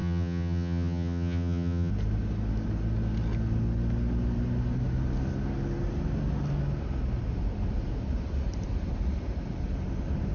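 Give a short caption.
A four-wheel-drive vehicle's engine runs as it drives through soft beach sand, heard from inside the cab.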